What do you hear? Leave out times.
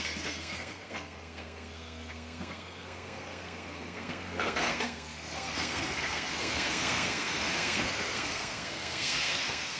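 Hydraulic excavator's diesel engine running steadily while it tears down a house.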